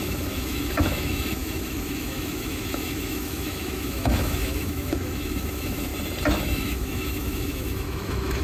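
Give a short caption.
Class 86 steam tank locomotive 86 1333-3 hissing steam.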